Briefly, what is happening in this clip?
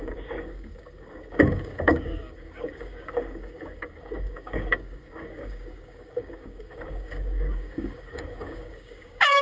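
Wind rumbling on the microphone and choppy water lapping and splashing against an inflatable boat's hull, with scattered knocks.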